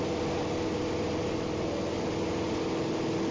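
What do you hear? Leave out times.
Ski boat's inboard engine running steadily at towing speed, heard from aboard, with the rush of the wake and wind on the microphone.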